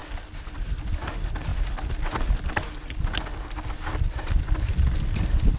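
Mountain bike ridden fast over a dirt singletrack: tyres crunching on dry dirt and gravel, with many quick clicks and rattles from the bike, over a steady low rumble of wind on the microphone.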